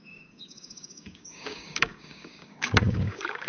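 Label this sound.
kayak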